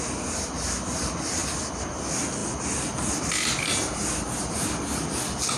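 Handheld whiteboard eraser rubbing marker off a whiteboard in repeated back-and-forth wiping strokes, a few of them louder about three and a half seconds in.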